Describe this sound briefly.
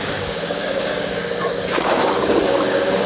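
The 2.0 HDi diesel engine of a lifted Suzuki Vitara working off-road, its revs rising and falling several times.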